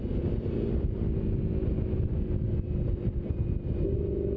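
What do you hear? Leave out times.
Audi R8's engine through its Kreissieg aftermarket exhaust, cruising at low speed with wind rumbling on the microphone.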